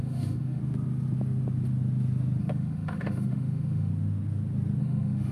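A steady low mechanical hum from a running machine, with a few light clicks and taps in the middle and near the end.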